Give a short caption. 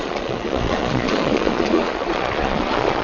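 Sea waves washing on the shore.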